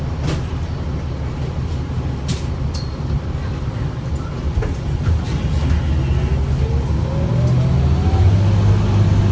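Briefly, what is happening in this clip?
Gillig BRT transit bus heard from inside the cabin: the engine idles with a steady low drone and a few light clicks and rattles while the bus stands.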